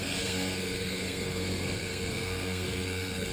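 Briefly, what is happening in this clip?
Electric go-kart motor whining steadily while the kart is driven at speed, heard from the driver's seat.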